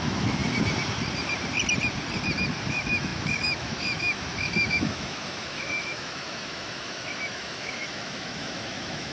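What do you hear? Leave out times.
Ocean surf washing on the beach, a steady rushing noise.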